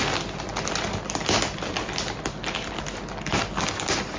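Scissors cutting open a plastic mailer bag: the plastic crinkles and rustles, with small clicks throughout and a few sharper snips of the blades.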